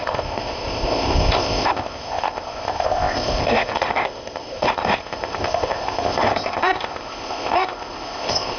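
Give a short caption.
Wind buffeting a camera microphone over the rush and splash of water along a sailboat's hull as it sails heeled. The noise surges and drops unevenly, with several brief sudden lulls.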